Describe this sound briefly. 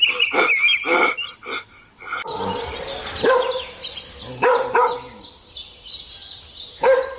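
A dog barking, in single barks and short runs of barks. Before it come short repeated sounds.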